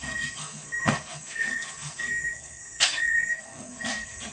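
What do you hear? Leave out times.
Clothes being hand-washed in a plastic bucket of water: about four splashes and wet slaps as the cloth is worked and lifted.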